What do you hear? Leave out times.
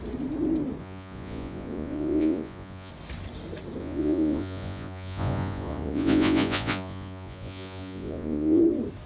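Domestic pigeons cooing.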